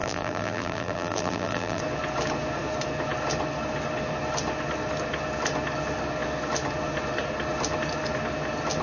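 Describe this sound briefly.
Small metal lathe running steadily with a drill fed from the tailstock into steel sheet held in the four-jaw chuck.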